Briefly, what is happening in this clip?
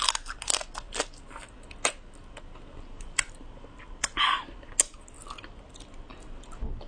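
Close-miked eating of spicy braised shell-on seafood: bites and crunches through shell in clusters, with chewing and wet mouth sounds in between. A low steady hum runs underneath.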